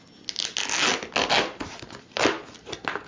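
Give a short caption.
Heavy plastic MRE meal pouch being torn open by hand: several separate tears, with the plastic crinkling between them.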